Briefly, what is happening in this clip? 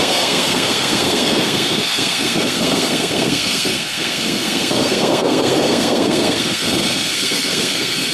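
Steam locomotive hissing steadily, with a rushing roar that swells and fades several times.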